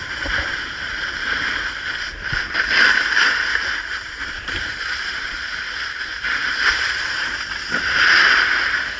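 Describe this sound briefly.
Snowboard edges scraping over packed snow in repeated loud surges as the rider carves turn after turn.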